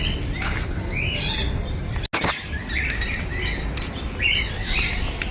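Birds chirping and squawking, many short calls overlapping. The sound cuts out for an instant about two seconds in.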